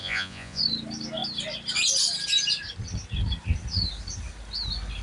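Several caged songbirds chirping, with short, high, downward-sweeping chirps overlapping and a denser flurry of calls about one and a half seconds in. A few low thumps come a little past the middle.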